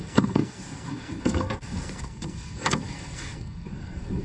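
A largemouth bass being handled on a plastic kayak deck and laid on a measuring board: a scattering of knocks, bumps and clicks against the hull, the sharpest near the start and around one and a half and three seconds in.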